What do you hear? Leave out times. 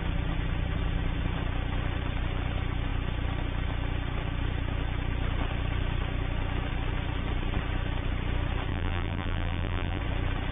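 Van's RV-14 light airplane's piston engine running steadily at low power as the plane rolls out after landing and slows to a taxi, heard through a webcam microphone.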